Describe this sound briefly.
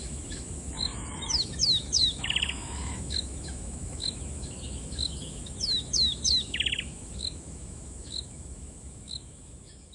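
Bush ambience at dusk.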